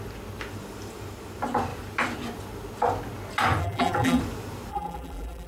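A spoon tapping and scraping against a cooking pot and a plate while orzo pilaf is dished out. A quiet first second and a half, then about six short clicks and knocks, the loudest a little past halfway.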